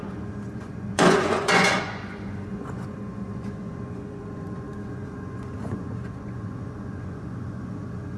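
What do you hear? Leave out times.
Baader 694 fish bone separator running with a steady hum, while a metal scraper knocks and scrapes against its stainless steel outlet chute in bursts.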